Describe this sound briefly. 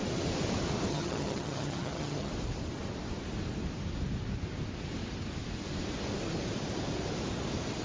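Ocean surf.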